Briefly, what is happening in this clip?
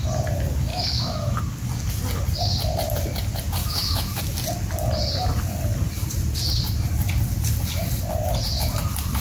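Porcupine chewing fruit.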